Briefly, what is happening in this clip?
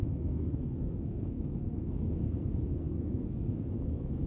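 Steady low rumble heard inside the cabin of a Boeing 737-900ER in flight, from its CFM56-7B jet engines and the airflow past the fuselage.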